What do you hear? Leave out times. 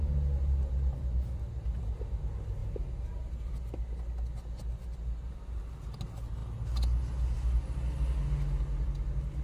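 A low vehicle engine rumble whose pitch rises and falls in a few swells, with scattered clicks and taps from hands handling the plastic blower motor housing under the dashboard.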